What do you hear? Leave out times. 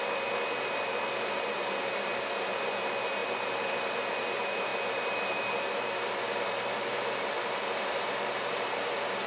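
EF65 electric locomotive standing with its cooling blowers running: a loud, steady whoosh with a few thin whining tones.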